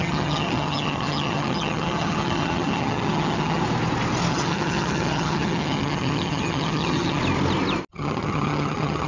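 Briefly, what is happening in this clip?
JCB 3DX backhoe loader's four-cylinder diesel engine running steadily as the machine drives and works, with a steady low hum.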